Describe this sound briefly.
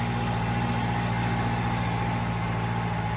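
John Deere 2510 tractor engine running steadily, heard from the tractor itself, its pitch and loudness shifting a few times.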